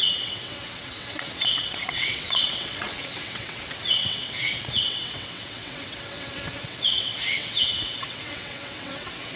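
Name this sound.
insects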